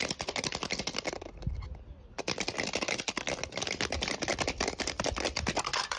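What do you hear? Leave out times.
Small die-cast toy cars clattering over loose stones.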